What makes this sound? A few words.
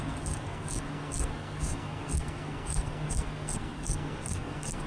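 drone motor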